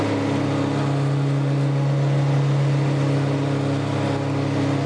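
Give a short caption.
Tractor engine running steadily under load while it drives and pulls a 12-foot Woods Turf Batwing rotary mower through grass. Its note shifts slightly now and then.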